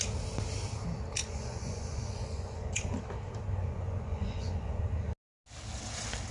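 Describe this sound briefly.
Hand pruners snipping sweet potato vines amid rustling of leaves and straw mulch, with a few sharp clicks standing out.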